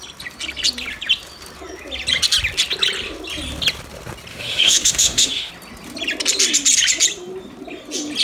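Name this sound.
budgerigar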